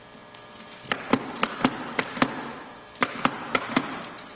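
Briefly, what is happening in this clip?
Liquid nitrogen sputtering out of a dewar's withdrawal hose.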